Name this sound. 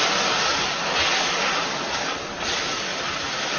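sizzling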